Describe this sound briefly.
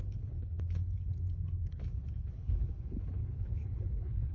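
Steady low rumble of a moving car heard from inside the cabin, with scattered knocks and clicks of a phone being handled.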